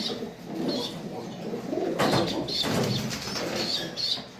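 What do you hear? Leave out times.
Domestic pigeons cooing in a loft of nest boxes, over a constant high, rapid chirping.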